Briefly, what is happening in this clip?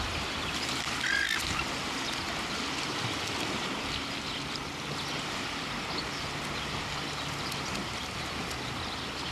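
Steady ambience of shallow tidal water and wind.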